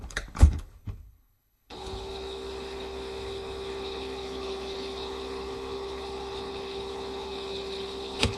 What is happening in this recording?
Sound effects > Objects / House appliances
dishwasher automatic door opener retracts
The sound of a dishwasher automatic door opener being retracted. Recorded with the Sound Devices MixPre-6 recorder and the Rode NTG3 microphone.
dish, dishwasher, dooropener, automatic, Rode, pull, retract, Sound-Devices, cleaner, move, machine, lever, opener, NTG3, MixPre-6, door, cleaning, dishes